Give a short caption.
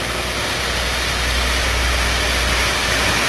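Three-car diesel multiple unit (UTD) pulling out of a station and passing close by.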